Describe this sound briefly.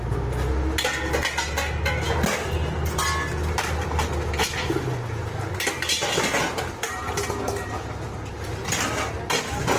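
Repeated metal clanking and clinking, many short knocks one after another.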